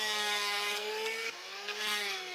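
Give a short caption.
A few light clicks.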